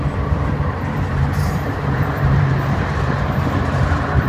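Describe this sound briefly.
Loaded autorack freight cars rolling past on steel wheels, a steady low rumble from the rails.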